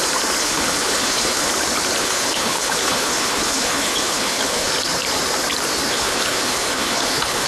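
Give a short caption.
Small forest waterfall splashing steadily over rocks into a pool, with many small splashes and drips ticking through the rush of water.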